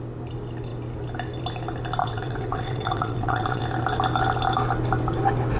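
Bourbon trickling and dripping from the spigot of a mini oak barrel into a glass. It starts about half a second in, with many small irregular drips over a thin, steady trickle.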